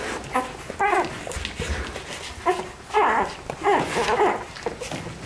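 Week-old Australian Kelpie puppies whimpering and squeaking in a litter: many short, high calls, thickest a little after half a second in and again from about two and a half to four seconds in.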